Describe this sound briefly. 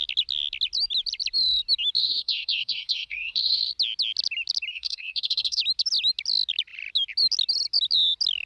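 Skylark singing: an unbroken, rapid stream of high chirps, trills and short whistles with no pause.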